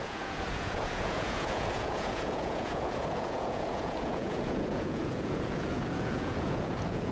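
Steady rush of wind buffeting a helmet-mounted camera's microphone as the bungy jumper falls and swings upside down through the air.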